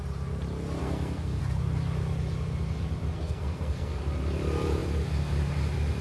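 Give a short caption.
A motor engine running steadily with a low hum.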